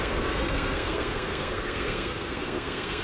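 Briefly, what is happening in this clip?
Ice hockey play on the ice: skate blades scraping and carving.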